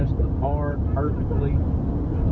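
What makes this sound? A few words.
car interior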